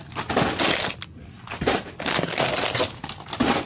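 Plastic snack packets crinkling as they are handled and shifted about in a cardboard box, in several short rustling bursts.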